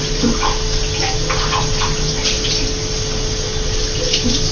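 Tap water running into a kitchen sink while a container is rinsed out, with a few light clinks and knocks against it.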